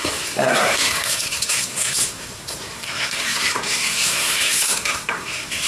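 Protective liner being peeled off 3M double-sided tape on a fibreglass side skirt: a crackly rustle with scattered small clicks and a short louder sound about half a second in.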